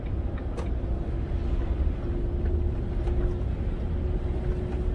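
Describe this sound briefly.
Inside the cab of a Volvo FH truck driving on a wet road: a steady low diesel engine drone with road noise and a steady hum, and a few light clicks.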